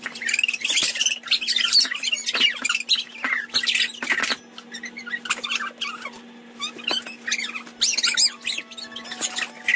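Children squealing, shrieking and laughing in short, high-pitched bursts, busiest in the first half and again near the end.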